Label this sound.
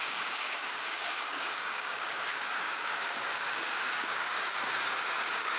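hose water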